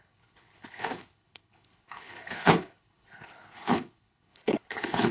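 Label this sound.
hairbrush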